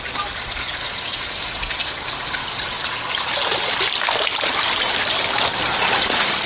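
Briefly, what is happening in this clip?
Steady running, trickling water in a shallow backyard pond, with splashing as a large fish is grabbed by hand.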